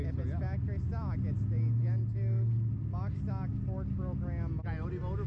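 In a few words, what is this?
race car engine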